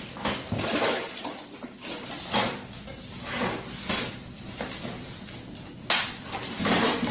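A cardboard carton and its packing being handled and pulled apart during an unboxing: irregular scraping, rustling and knocks, with the loudest bumps about six seconds in and again near the end.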